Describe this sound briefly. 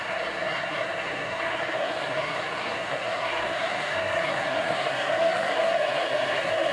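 John Deere 9520RX track tractor's diesel engine running steadily under load as it pulls a 36-row DB90 corn planter.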